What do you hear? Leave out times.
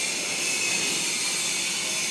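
Hydraulic metal swarf baler running: its electric motor and hydraulic pump give a steady hiss with a faint hum underneath.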